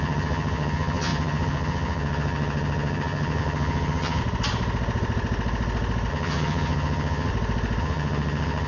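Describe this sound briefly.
John Deere riding lawn mower's small engine running steadily as the mower is driven.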